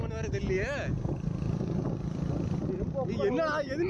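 Motorcycle running steadily on the move uphill, with wind on the microphone. A voice calls out in the first second and again shortly before the end.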